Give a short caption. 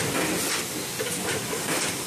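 LH ZSY1 fully automatic bottle and tube screen printing machine running.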